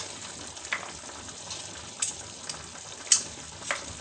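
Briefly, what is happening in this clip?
A pan of milkfish and eggplant cooking in vinegar and oil on a gas stove, sizzling with scattered crackles and pops.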